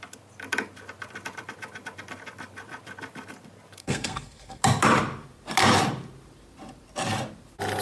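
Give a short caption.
Light clicks and knocks from an aluminium plate being handled.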